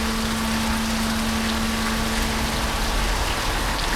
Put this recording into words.
Recorded at Anton Schmid Promenade under Nussdorfer Schleusen Bridge with a Zoom H1 and dead kitten. ship pass by around 15:00.